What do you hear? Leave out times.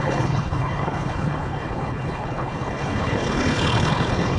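Honda motorcycle engine running while riding in dense city traffic.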